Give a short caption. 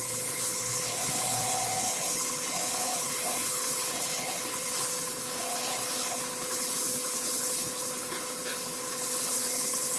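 Electric power tool running steadily on wood, with a constant motor hum.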